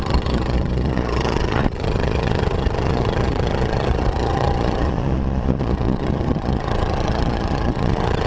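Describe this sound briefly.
Go-kart engine running hard on track.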